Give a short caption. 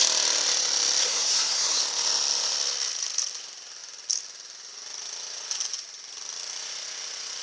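Engine of a Leshy 2x2M two-wheel-drive snow motorcycle revving as it pulls away through deep snow.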